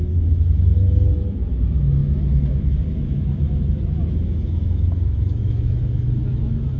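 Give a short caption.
Steady low rumble of vehicle engines and road traffic.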